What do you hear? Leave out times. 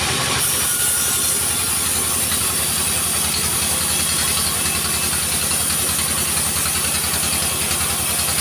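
A log sawmill machine's engine running steadily.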